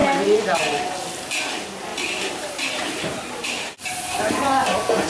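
Spatula scraping and stirring in a wok of simmering curry sauce, with a steady sizzle and several scrapes against the pan. The sound briefly drops out about four seconds in.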